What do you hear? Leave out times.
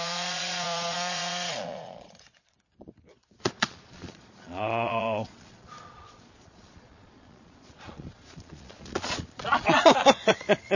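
Gas two-stroke chainsaw cutting through a tree trunk.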